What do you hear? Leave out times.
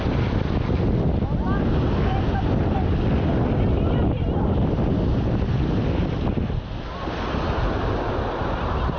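Small waves washing onto a sandy shore, with wind rumbling on the microphone and voices of people on the beach in the background.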